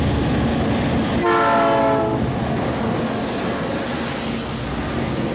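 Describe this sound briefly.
Diesel freight train approaching and passing.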